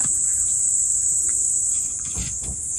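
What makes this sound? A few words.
insects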